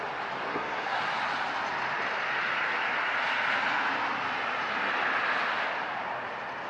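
John Deere farm tractor engine running steadily as it drives past towing a three-point-hitch mower, easing off a little near the end.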